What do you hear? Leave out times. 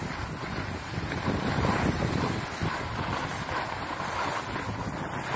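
Wind buffeting the microphone of a camera moving downhill, a gusting rumble over a steady rush, with the hiss of skis sliding on snow.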